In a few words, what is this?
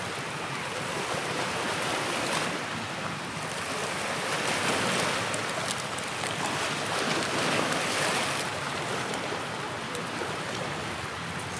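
sea waves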